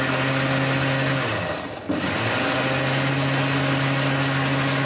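Electric mixer grinder blending oats and water in its steel jar: a steady motor hum that winds down about one and a half seconds in and starts again about two seconds in.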